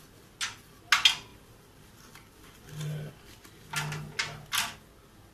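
A knife scraping the large seeds out of the hollow of a ripening cucumber: a few short scrapes, two near the start and three quick ones a little after halfway.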